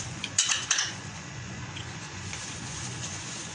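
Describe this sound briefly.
Spoon clinking and scraping against a glass mixing bowl as spices and paste are added.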